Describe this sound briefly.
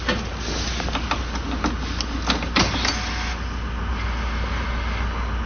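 A bunch of keys jangling and clicking as they are handled to switch on a school bus's ignition, over a steady low rumble.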